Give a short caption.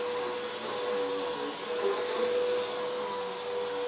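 Helix Turbo upright vacuum cleaner running while it is pushed across carpet, its motor holding one steady pitch over a hiss of rushing air.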